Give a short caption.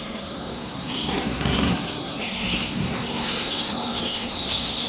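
A flock of Gouldian finches calling in a cage: many short, high chirps that overlap and come in bursts.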